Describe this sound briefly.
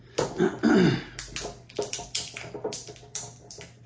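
Fingers and nails picking at the seal over the neck of a whiskey bottle: scattered sharp clicks and scratches, with longer stretches of crinkling and tearing as the seal is worked off.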